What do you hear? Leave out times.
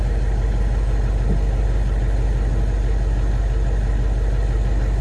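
Steady low engine-like drone, like a motor idling, holding one level throughout.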